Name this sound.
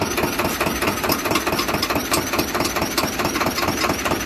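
tractor engine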